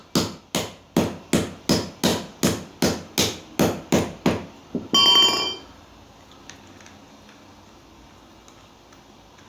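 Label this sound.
hammering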